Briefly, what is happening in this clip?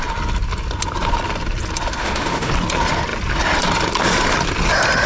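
Mountain bike climbing a rough trail: irregular clicks and ticks from the drivetrain and tyres over rocky ground, over steady trail noise.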